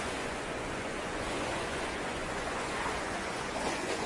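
Steady rushing of water like sea surf, an even noise with no distinct events.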